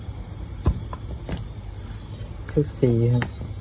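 Crickets chirping steadily in a high, finely pulsing trill, with a few light clicks about a second in as a small metal carburettor is handled; a man starts talking near the end.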